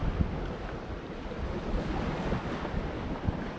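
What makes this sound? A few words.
ocean waves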